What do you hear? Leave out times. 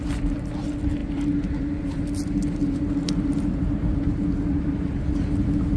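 Steady low hum and rumble of background road traffic, with a few faint clicks.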